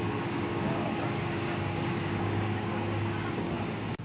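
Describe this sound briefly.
Busy market street ambience: many people talking, with the steady hum of vehicle engines running.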